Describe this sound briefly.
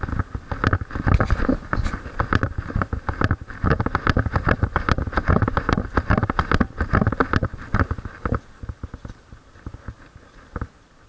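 Footsteps on a concrete sidewalk together with the knocking and rubbing of a body-worn camera as the walker moves: a steady run of short knocks and scuffs.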